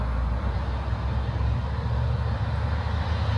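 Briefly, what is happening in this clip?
Road traffic: a motor vehicle approaches.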